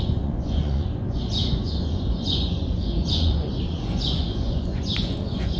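A small bird chirping over and over, short high calls repeating every half second to a second, with one light click about five seconds in.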